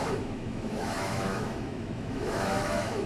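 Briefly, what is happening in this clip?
UV6090 flatbed UV printer's print carriage sweeping back and forth across the bed.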